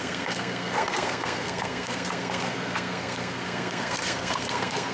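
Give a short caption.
Scattered light clicks and taps of handling and footsteps.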